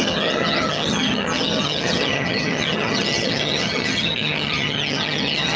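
Many oriental magpie-robins (kacer) singing at once from contest cages: a dense, overlapping chorus of quick whistles and chirps, with a low background hubbub beneath.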